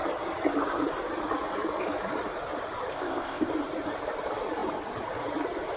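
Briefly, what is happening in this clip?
Water trickling and dripping off a wet gill net as it is handled to pick out fish, with small irregular splashes and ticks. Night insects call steadily in the background.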